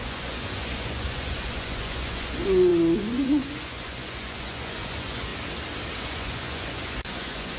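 Steady hiss of background noise, with one short, wavering pitched call lasting about a second, roughly two and a half seconds in.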